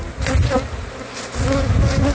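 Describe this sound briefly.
Italian honeybees buzzing over an open hive, a steady hum, with low rumbling and a few sharp clicks.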